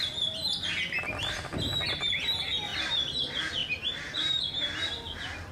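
Small birds chirping and calling over and over, short high notes and quick falling phrases, with a brief low thump about one and a half seconds in.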